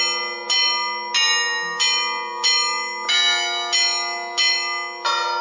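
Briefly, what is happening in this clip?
Church bells ringing continuously in quick, steady strokes: several bells of different pitch struck in an ever-changing pattern, each stroke ringing on into the next.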